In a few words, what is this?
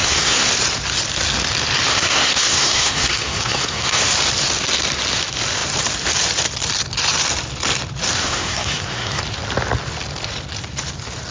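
dry leaves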